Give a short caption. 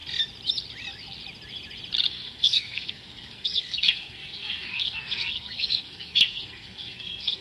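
Many wild birds chirping and twittering at once: a dense, continuous chorus of short, high calls, with single louder chirps standing out now and then.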